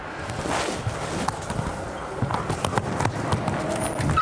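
Footsteps and scattered clicks and knocks of a person and a dog walking on a lead, over a steady hiss.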